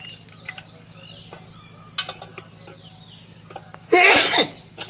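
Loose saw chain clicking faintly as it is worked around a long Husqvarna chainsaw bar by hand, with a loud, short burst of a person's voice about four seconds in.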